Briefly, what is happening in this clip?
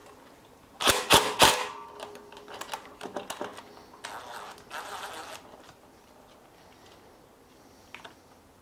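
Cordless power tool spinning nuts off the oil pan studs in two short, rapid rattling bursts.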